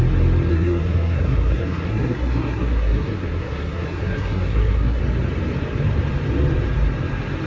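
Low, steady rumble of a car running and moving, heard from inside the cabin.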